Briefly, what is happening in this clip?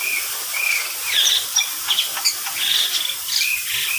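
A mixed aviary flock of lovebirds and other small cage birds chirping and chattering.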